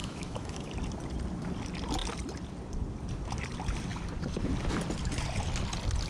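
Wind rumbling on the microphone, with scattered small clicks and rustles of handling and one sharper knock about two seconds in.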